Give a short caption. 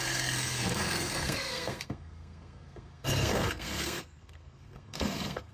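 Cordless drill boring holes through the sheet-steel side panel of a school bus, at the corners of a marked-out opening. It runs in bursts.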